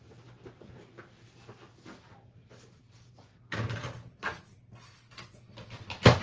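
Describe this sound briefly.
Craft supplies handled on a tabletop: light rustling of paper and small clicks.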